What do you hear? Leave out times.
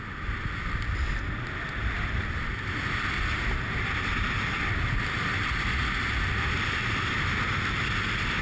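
Skis sliding over snow, a continuous hiss that swells and eases through the run, with wind rumbling on the microphone.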